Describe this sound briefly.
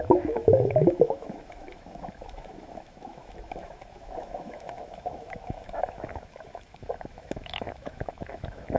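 Water heard through an underwater camera: muffled gurgling and bubbling, with a few louder surges of water.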